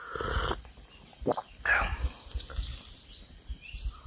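A person slurping sips of hot soup from a mug: one short slurp at the start, then a few faint mouth clicks. Small birds chirp faintly in the background.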